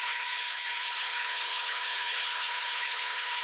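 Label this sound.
CNC router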